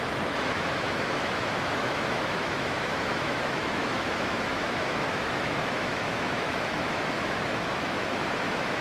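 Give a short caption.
A whitewater mountain stream rushing over boulders: a loud, steady, even hiss of water.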